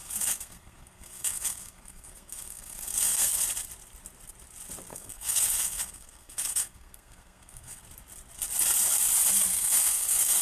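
A thin clear plastic bag rustling and crinkling in a few brief spells as baby corn cobs are dropped into it. In the last two seconds it crinkles loudly and without a break as the filled bag is lifted and gathered up.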